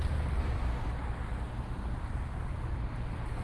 Ludwigsvorstadt-Isarvorstadt, 慕尼黑德國 - Soundwalk
From the beginning the crossroads, Then towards the station, Walking in the station platform, Direction to the station hall, Traffic Sound, Voice traffic lights